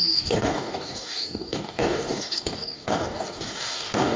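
Dr Thrust 25-shot firework barrage cake firing its shots one after another: sharp bangs about once a second, the first two close together, with a thin high whistle running underneath.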